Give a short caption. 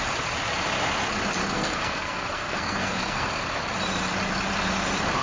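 Heavy truck engine running steadily, the flatbed recovery truck at work.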